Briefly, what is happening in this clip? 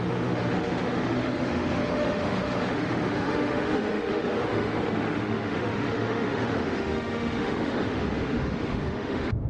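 NOHAB diesel locomotive's EMD two-stroke V16 engine running under load as it hauls a passenger train in and past at close range, with the steady drone of the engine and the rumble of the train on the rails growing fuller as it comes alongside.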